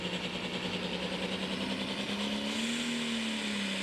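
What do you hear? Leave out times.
Hot-farm-class diesel pulling tractor running hard under load while dragging a sled.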